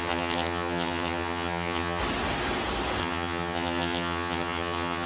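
Several robot vacuums running together: a steady whirring hiss of their suction fans and brushes, with faint steady tones.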